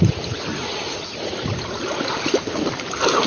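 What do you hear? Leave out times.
Shallow stream water sloshing and trickling as a fishing net is hauled through it.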